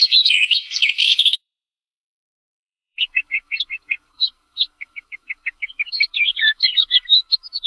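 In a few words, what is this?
birds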